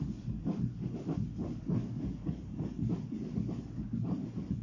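Many marchers' shoes tramping on an asphalt road in a loose, steady rhythm of about four dull steps a second.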